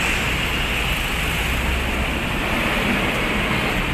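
Steady street traffic noise mixed with wind buffeting the microphone.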